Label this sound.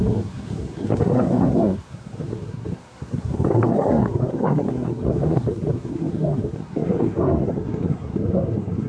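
wind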